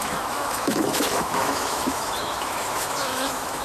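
Honeybees humming steadily around an opened hive, with a few short knocks of wooden hive parts about one and two seconds in as the super is prised off and lifted.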